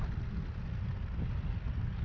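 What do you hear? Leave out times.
Wind buffeting the microphone: a steady low rumble with a few faint knocks.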